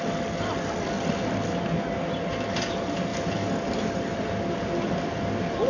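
Car-free city street ambience: bicycles rolling past over a steady low rumble, with faint voices of people nearby. A short rising-and-falling squeal comes near the end.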